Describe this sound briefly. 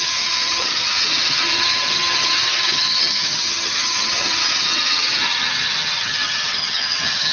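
Model Power HO-scale electric model train running on its track: a steady mechanical whirring of the small motor and wheels on the rails.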